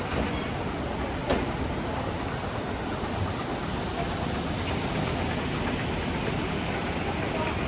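City street traffic: a steady low rumble of engines, with a car driving past close by as it begins. A single sharp click about one and a half seconds in.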